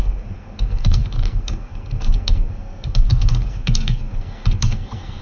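Typing on a computer keyboard: an irregular run of key clicks that dies away near the end.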